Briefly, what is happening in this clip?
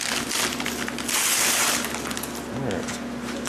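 A cardboard packing sheet being pulled off a snowblower's auger housing.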